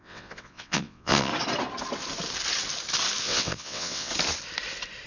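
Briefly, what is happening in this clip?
Glass clattering and breaking: a couple of knocks.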